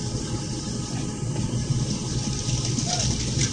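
Water running steadily from a kitchen tap.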